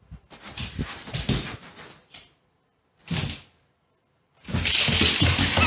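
A dog whining and grumbling in uneven bursts with silent gaps between, louder near the end with a high, wavering whine.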